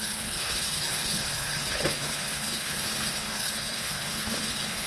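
Steady mechanical whir with a low hum, with a few faint clicks of small metal hose clamps being sorted by hand, about two seconds in and again near the end.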